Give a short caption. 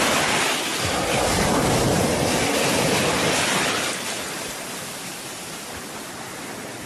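Sea waves washing onto the shore in repeated surges of surf that swell and ease.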